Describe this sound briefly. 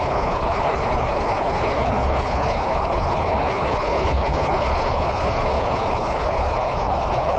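Steady running noise of an MRT subway train heard from inside the carriage: a continuous rumble and rush from the wheels and tunnel, holding an even level throughout.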